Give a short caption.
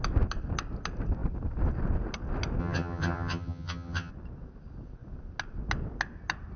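Hand hammer striking a steel chisel in short bursts of quick blows, each blow a sharp metallic clink with a brief ring, as the chisel chips at the hard surface.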